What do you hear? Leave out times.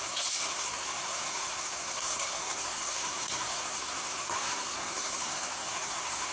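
Electric mixer motor running steadily in the background, beating the peanut butter mixture.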